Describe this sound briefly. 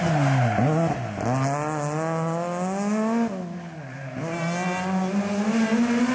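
S2000 rally cars' two-litre four-cylinder engines at full stage pace, the revs climbing through the gears and dropping sharply on each shift or lift, several times over.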